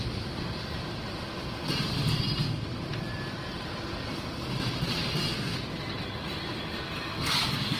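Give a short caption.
Double-stack intermodal freight train's well cars rolling past, steel wheels clacking on the rails.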